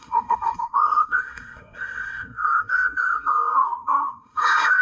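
A man whistling a tune, a few held notes with slides between them. A voice starts near the end.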